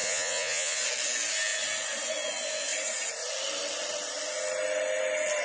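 Angle grinder running and cutting into the housing of a burnt-out grinder, a harsh abrasive hiss over the motor's whine. The whine rises, holds and falls in pitch as the cut loads and unloads the motor, most clearly in the second half.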